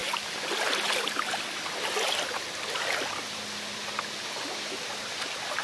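Creek water splashing and trickling around a wading angler, with bursts of splashing, most in the first half, as a hooked brown trout thrashes at the surface.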